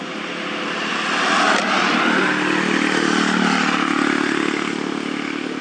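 A passing motor vehicle: its engine hum grows louder to a peak a little past the middle, then fades away. A single sharp click sounds about two seconds in.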